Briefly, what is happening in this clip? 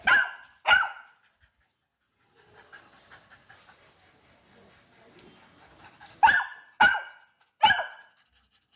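Dog barking in short, sharp barks while playing.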